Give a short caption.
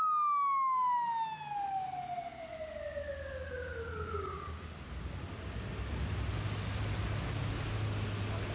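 Ambulance siren on a Chevrolet Demers ambulance.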